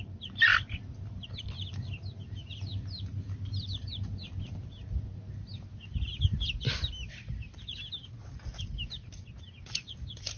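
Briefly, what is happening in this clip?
Young chickens, about two months old, peeping and chirping softly with many short, quick calls while they feed. A few sharp clicks come through.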